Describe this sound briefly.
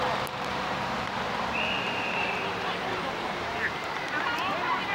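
Open-air ballgame sound: players shouting across the field, faint and scattered, over a steady rush of wind on the microphone.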